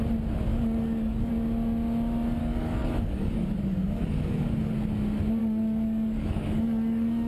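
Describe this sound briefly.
BMW E36 325i Group N race car's 2.5-litre straight-six under hard driving, heard from inside the cabin over road and wind noise.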